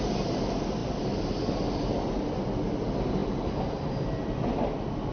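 E7 series Shinkansen train moving past along the platform: a steady rumble and rush of the passing cars, the higher hiss easing off about halfway through as the end car goes by.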